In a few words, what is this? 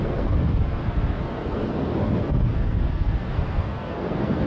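ocean waves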